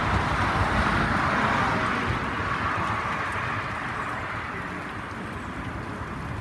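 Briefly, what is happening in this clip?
A vehicle passing on a nearby road.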